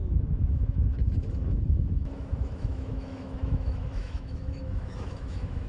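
A tracked hydraulic excavator at work: a low diesel engine rumble with a steady whine, joined by a second, higher whine about four seconds in, and a few creaks and clanks.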